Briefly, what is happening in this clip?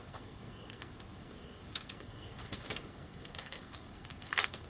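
Irregular clicks, taps and short rasps of a layered wooden block being handled on a metal bandsaw table while packing tape is pulled from its roll and wrapped around it. No saw motor is running.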